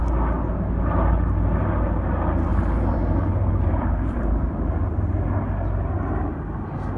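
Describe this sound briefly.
Bell 407 helicopter passing overhead.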